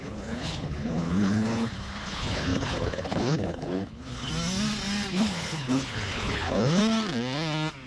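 Youth dirt bike engines revving as the bikes ride past one after another, the pitch climbing and dropping with the throttle and gear changes, with a sharp rev-up about six and a half seconds in.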